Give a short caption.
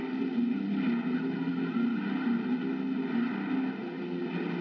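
A loud, steady drone from an old film soundtrack, with several low tones that step up and down in pitch.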